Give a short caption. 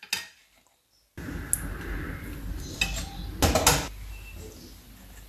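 Metal spatula clicking against a ceramic plate as pizza pinwheels are set down.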